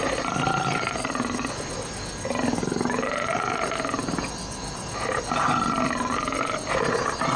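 Three drawn-out, rasping calls from a large carnivore, each a second or two long, about two seconds apart.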